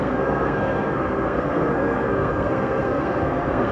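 Steady drone of a passenger ship's engines and machinery heard from its foredeck, with a faint high whine held over it.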